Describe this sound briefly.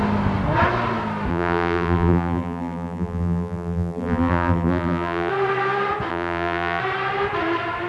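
Porsche 997 GT3 rally cars' flat-six engines revving hard, their pitch climbing and dropping repeatedly as they shift through the gears.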